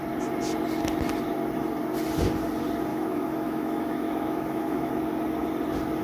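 Steady hum of electrical equipment with a constant tone, broken by a couple of faint clicks about one and a half and nearly two and a half seconds in.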